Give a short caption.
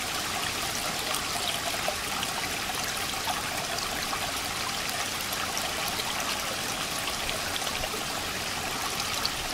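Shallow rocky stream running over stones: a soft, steady trickle and babble of water.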